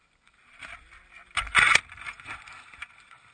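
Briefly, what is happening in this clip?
Water rushing and splashing around a crab trap as it drops into the sea and sinks, in three rough bursts.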